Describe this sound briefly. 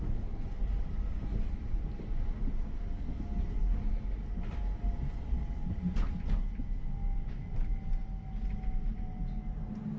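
Ride noise inside a CAF Urbos AXL tram on the move: a heavy low rumble from the running gear, a thin motor whine that slowly drops in pitch, and scattered clicks from the track.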